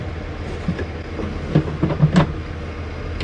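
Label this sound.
screw fitting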